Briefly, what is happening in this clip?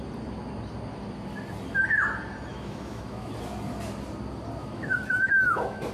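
Black-naped oriole calling.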